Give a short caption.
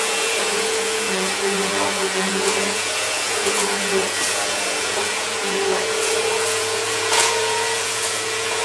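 Bissell bagless upright vacuum cleaner running steadily as it is pushed over a rug, its motor humming over a wide rush of suction. A few sharp clicks are heard as crunched food debris is sucked up.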